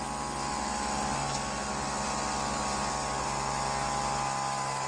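Stripped two-stroke weed-eater engine converted to an air/steam engine, running on compressed air with a fast, even pulsing beat and a steady hum.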